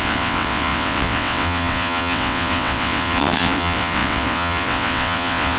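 Tractor engine idling faintly with a steady low hum. One short noise about halfway through.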